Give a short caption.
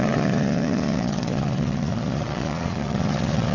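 Police helicopter flying overhead.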